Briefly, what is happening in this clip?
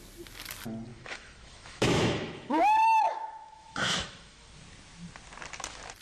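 Slow-motion replay of a Ziploc bag of vinegar and baking soda going off.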